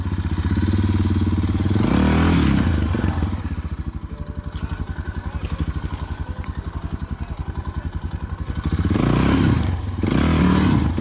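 Suzuki dual-sport motorcycle's single-cylinder engine running at a pulsing idle, revved up once about one and a half seconds in and blipped three times in quick succession near the end, as the rider tries for traction on slippery clay.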